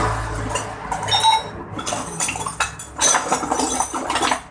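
Metal hand tools clinking and rattling against each other as they are rummaged through in a wooden toolbox, in short irregular clatters. There is a brief squeak about one and a half seconds in.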